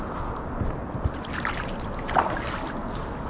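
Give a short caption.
Hooked trout splashing at the creek surface as it is played on a fly line: a few irregular short splashes over a steady rush of wind on the microphone and moving water.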